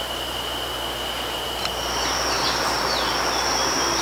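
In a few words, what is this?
insects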